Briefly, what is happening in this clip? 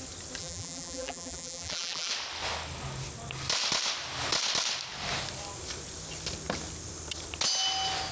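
A string of pistol shots fired at steel plate targets, irregularly spaced, with the steel plates clanging and ringing as they are hit.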